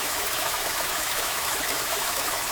Oigny, France - Seine river
Into the forest, the Seine river is flowing in a very bucolic landscape. A lot of Grey Wagtail are flying and singing. It's a discreet sharp shout, always near the water or over the river.